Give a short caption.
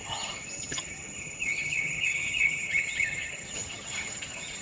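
Forest ambience: birds calling in three bouts of quick repeated notes, with scattered chirps in between.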